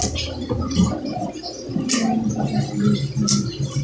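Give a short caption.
Metal pliers clicking on the wire connections of a dryer motor's capacitor leads.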